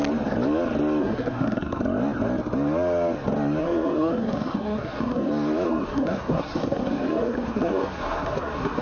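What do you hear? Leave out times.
Husqvarna TE 250 two-stroke dirt bike engine being ridden through technical single track.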